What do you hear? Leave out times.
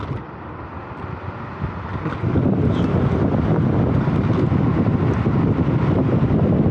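Wind rushing and buffeting over the microphone of a Vsett 10+ electric scooter ridden at speed.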